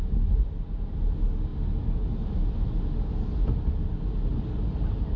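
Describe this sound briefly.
Steady road and tyre rumble of a Chevrolet Bolt electric car driving on wet city streets in light rain.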